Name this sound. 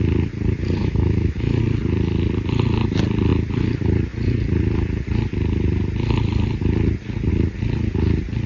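cat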